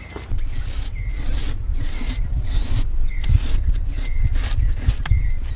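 Hands rubbing and scraping wet clay in quick, repeated strokes, about two a second, suddenly louder from about half a second in. A short high squeak recurs about once a second.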